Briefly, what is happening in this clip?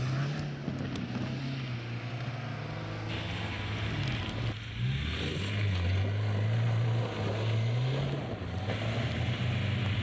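Classic cars' engines revving up and falling back as they are driven hard through a loose gravel and mud course, one car after another, with gravel and tyre noise underneath. The engine note changes abruptly several times where one car gives way to the next.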